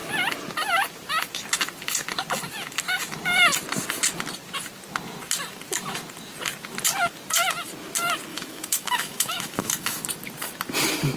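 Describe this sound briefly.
Three-day-old miniature schnauzer puppies nursing: faint, high, wavering squeaks and whimpers, with many small sharp clicks of suckling.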